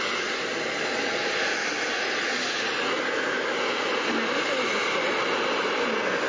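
Handheld hair dryer running steadily at full blow, a loud even rush of air, as it blow-dries a person's hair.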